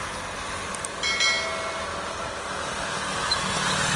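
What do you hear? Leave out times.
Motorcycles passing on a wet road: engine drone over a steady hiss of tyres and air.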